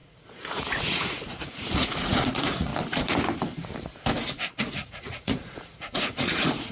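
Rustling and scuffling with light knocks, starting about half a second in: a cat pouncing at a string toy and grappling a fabric cat tunnel.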